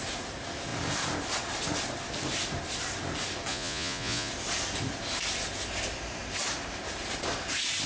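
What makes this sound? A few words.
cough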